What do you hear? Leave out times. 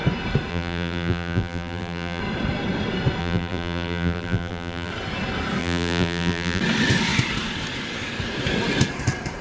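Passenger coaches of a locomotive-hauled train rolling past close by, their wheels clattering over the rail joints in a rapid stream of knocks.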